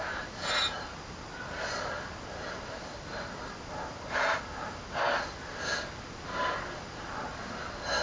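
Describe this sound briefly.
Scattered short clicks, taps and clinks of hand work on the cutting disc and blades of a Honda HR216 lawn mower tipped on its side, as the blades are changed.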